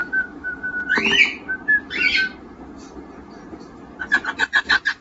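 A person whistles a steady note for a second and a half. A cockatiel chick answers with a rising call, then another call about a second later, and a quick run of about seven chirps near the end.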